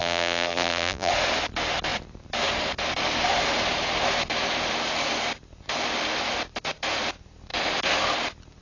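Steady rushing noise of a Decathlon light aircraft's engine and airflow, heard through the cockpit intercom, which cuts out abruptly several times and falls to a faint hiss at the end.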